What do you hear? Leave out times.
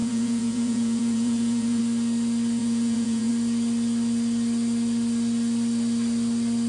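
CNC vertical milling machine's spindle driving an end mill across a flat metal plate: a steady machine hum with one strong held tone over an even hiss.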